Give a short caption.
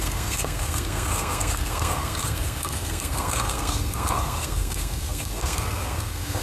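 Light clicking and rubbing of a small hand driver with a 5.5 mm socket as it unscrews small bolts from the aluminium oil-filter housing.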